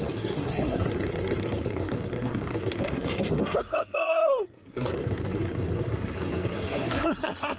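Beta X Trainer 300 single-cylinder two-stroke dirt bike engine running under throttle on a rough trail. About three and a half seconds in it is broken by a brief high tone that rises and falls, then a short dip and a sharp click, before the engine noise picks up again.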